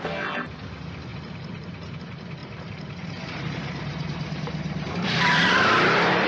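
A muscle car's engine idles, its note rising slowly. About four and a half seconds in it is revved hard and the tyres squeal loudly as the car takes off.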